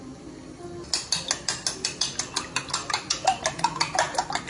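A raw egg being beaten with a metal utensil in a small ceramic bowl: a quick, even run of clinks against the bowl, about six or seven a second, starting about a second in.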